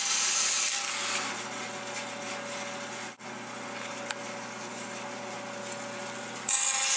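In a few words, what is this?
band saw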